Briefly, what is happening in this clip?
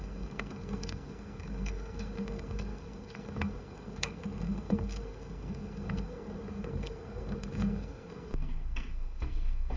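Quick, irregular light clicks and taps of small laser-cut wooden shelf pieces being handled and glued, in sped-up playback over a faint steady hum.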